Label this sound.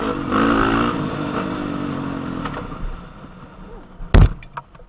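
dirt bike engine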